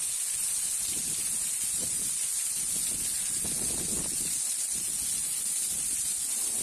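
Heavy rain pouring down, a steady loud hiss, with strong wind rumbling on the microphone.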